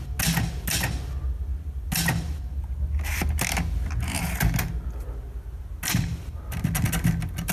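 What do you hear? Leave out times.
Olympia SM2 manual portable typewriter being typed on: sharp key and type-bar strikes in quick runs broken by short pauses.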